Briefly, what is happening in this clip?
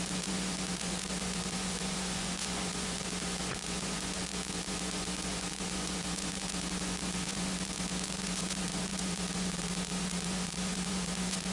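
Steady hiss and electrical hum from the soundtrack of an old home-movie transfer that carries no recorded sound.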